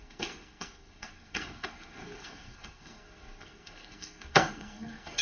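Scattered light clicks and knocks of small objects being handled, with one louder, sharper knock about four and a half seconds in.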